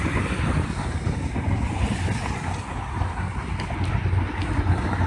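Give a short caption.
CN freight train approaching behind two diesel locomotives, a steady rumble of engines and wheels on the rails.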